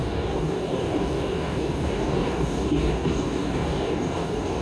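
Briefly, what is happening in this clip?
Cabin noise inside a Moscow metro 81-765 "Moskva" train car as it pulls away and runs into the tunnel.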